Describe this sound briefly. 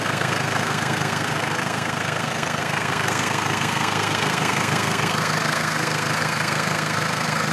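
Mercedes OM604 2.2-litre four-cylinder diesel idling steadily.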